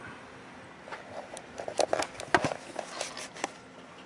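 Handling noise from a video camera being picked up and moved by hand: a quick irregular run of clicks, knocks and rubs starting about a second in, loudest a little past the middle.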